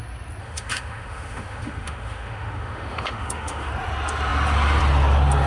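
A motor vehicle running nearby: a steady low engine hum that swells louder, with added road-like noise, about four seconds in and eases off near the end. A couple of light metallic clicks come from nuts being started by hand on the throttle-cable bracket.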